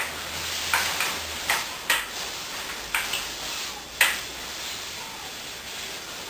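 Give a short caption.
Clothing rustling as skirt and cardigan fabric are smoothed by hand, with a handful of light, irregularly spaced clicks and taps.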